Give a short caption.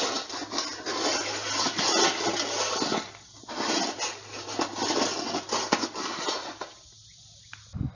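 Dog crunching dry kibble from a stainless steel bowl: a dense run of crunching and rattling.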